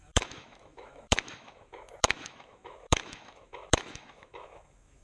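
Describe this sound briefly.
Pistol shots fired in fast strings of several shots, broken by short pauses, as a semi-automatic handgun is shot through a practical-shooting stage.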